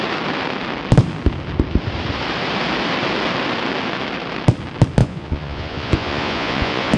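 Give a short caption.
Senatore Fireworks display: aerial shells burst into long crackling hisses that swell in three waves, with a few sharp bangs among them.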